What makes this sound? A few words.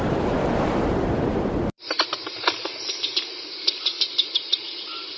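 squirrel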